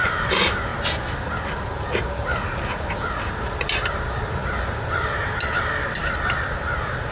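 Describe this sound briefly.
A flock of crows cawing over and over, many overlapping calls at once. Now and then a fork clicks sharply against a metal pan.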